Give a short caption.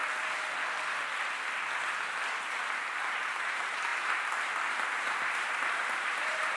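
Concert audience applauding.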